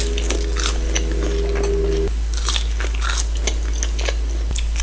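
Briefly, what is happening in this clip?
Close-miked crunchy bites and chewing of breaded fried chicken fingers, sharp irregular crunches mixed with wet mouth sounds.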